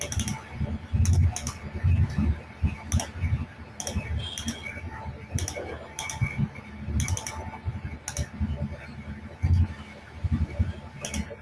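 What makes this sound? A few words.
computer keyboard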